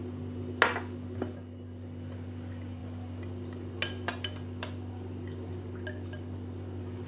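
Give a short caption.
Metal spoon stirring in a glass mixing bowl, clinking and scraping against the glass. The clinks come irregularly.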